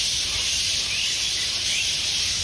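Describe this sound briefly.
A roost of flying foxes (large fruit bats) screeching in the trees: a dense, steady, high-pitched chorus of calls, with a few faint chirps standing out.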